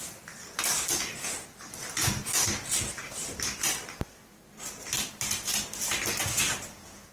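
Pug puppy's claws clicking and scrabbling on a hard floor in quick clusters as it pounces and paws at a mirror, with one sharp tap about three and a half seconds in.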